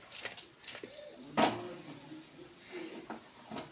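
Clay handi pot being shaken on a gas stove burner, clattering and knocking against the burner grate in a quick run of sharp knocks, then one louder knock about one and a half seconds in and a few faint ticks after. The pot is being jolted so the chicken inside does not stick to the bottom.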